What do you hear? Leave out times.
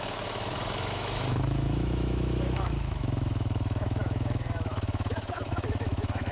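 Dirt bike engine running steadily.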